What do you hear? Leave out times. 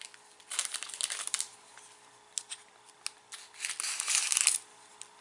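Clear plastic wrapper of a waffle cookie being torn open and crinkled by hand, in several irregular bursts of crackling with sharp clicks between them.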